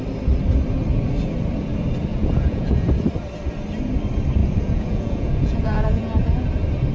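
Automatic car being driven: a steady low rumble of road and engine noise, a little louder from about half a second in.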